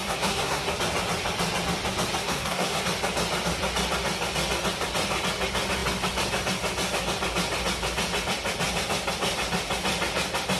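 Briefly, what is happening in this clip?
Darjeeling Himalayan Railway B class steam locomotive at close range: a loud, steady mechanical running with a fast, even pulse over a low hum, unchanged throughout.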